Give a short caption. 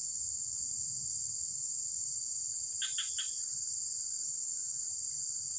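Steady, high-pitched drone of a dense insect chorus.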